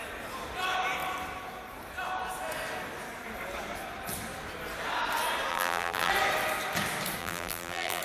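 Voices calling out several times during a football match, echoing in a large indoor hall, with a couple of sharp thuds of the ball being kicked.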